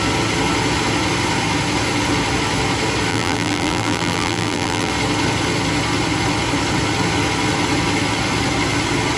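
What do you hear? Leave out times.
Sawmill machinery running with a steady, unchanging mechanical noise.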